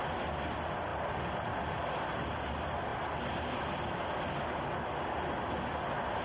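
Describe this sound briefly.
Steady, unchanging noise of a train in motion, heard from aboard.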